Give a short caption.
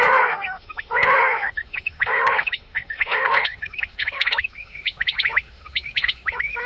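Quail calling over and over.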